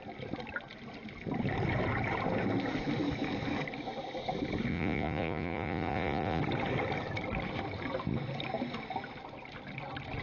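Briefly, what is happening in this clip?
Scuba regulator breathing heard underwater.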